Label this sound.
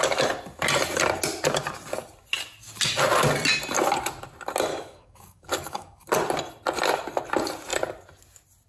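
hand tool on wood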